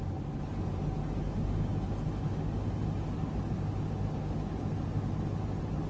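Steady low hum of a car idling, heard from inside the cabin.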